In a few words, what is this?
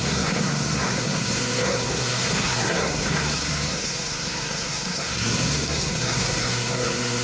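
skid steer loader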